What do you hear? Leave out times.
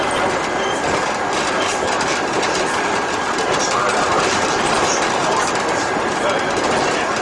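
Cabin of a city bus driving along a street: steady road and engine noise with constant rattling and clattering from the interior fittings, over a faint steady whine.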